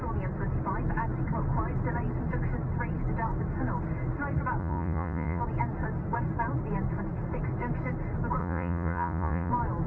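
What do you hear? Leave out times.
Steady engine and road drone inside a vehicle cab at motorway speed, with muffled talk running under it in which no words come through.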